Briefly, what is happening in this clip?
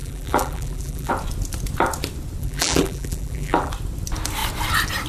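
Knife chopping on a wooden cutting board.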